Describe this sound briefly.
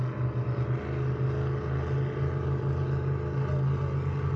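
Racing boat engines running flat out, a steady, many-toned engine drone.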